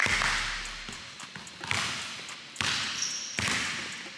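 Basketball being dribbled on a hardwood gym floor: about five uneven bounces, each ringing out in the hall's echo. There is a short high squeak about two and a half seconds in.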